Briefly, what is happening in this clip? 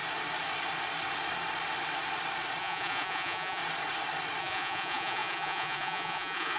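Steam locomotive standing in steam, a steady loud hiss and roar of escaping steam.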